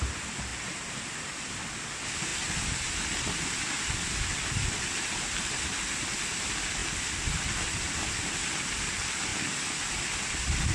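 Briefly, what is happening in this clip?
Waterfall pouring onto rocks and into a pool.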